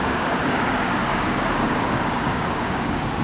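Road traffic noise on a city street: a steady wash of car tyre and engine noise.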